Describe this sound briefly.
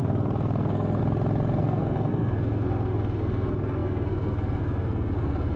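Motorcycle engine running at road speed, with wind rushing over the microphone.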